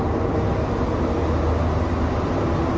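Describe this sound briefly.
Rubber-tyred Montreal Metro Azur (MPM-10) train heard from inside the car, running through the tunnel with a steady rolling rumble and motor hum.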